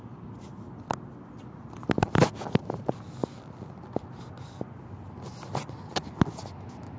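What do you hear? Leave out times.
Phone handling noise.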